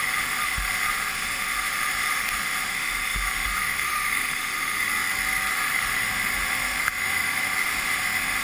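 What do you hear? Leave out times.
Vintage snowmobile's two-stroke engine running at trail speed, a steady buzzing drone.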